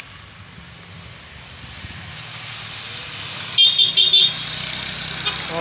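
Road traffic: a passing vehicle's low engine rumble that slowly grows louder, with a quick run of short high-pitched horn toots about four seconds in.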